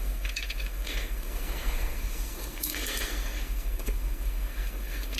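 Small metal screws clicking as they are handled and set into the mounting holes of a graphics card's cooler, with a screwdriver ticking against them: a quick cluster of light ticks about half a second in and a single click near three seconds, over a steady low hum.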